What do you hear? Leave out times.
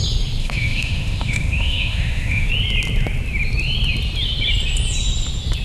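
Small wood campfire crackling with scattered sharp pops, under birds singing in short repeated chirping phrases, over a steady low rumble of outdoor noise.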